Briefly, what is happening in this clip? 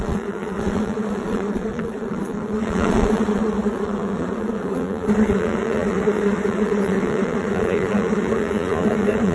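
Carniolan honeybees buzzing close around a phone set inside the hive.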